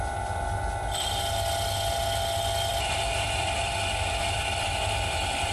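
Vintage metal lathe running, its tool bit taking a facing cut across the spinning workpiece and throwing chips: a steady motor hum and whine, with a cutting hiss that comes in about a second in and grows about three seconds in.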